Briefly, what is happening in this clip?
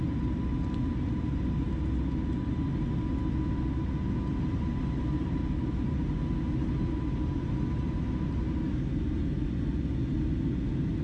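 Steady loud rumble of a Boeing 757-300's jet engines and rushing air, heard inside the cabin at a window seat over the wing while the airliner climbs after takeoff.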